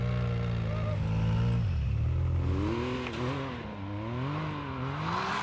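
Side-by-side UTV engines in a snow hill climb. First an engine holds a steady high note, which drops off about one and a half seconds in. Then another machine's engine revs up and down as it climbs, with a hiss of snow spray from the tyres near the end.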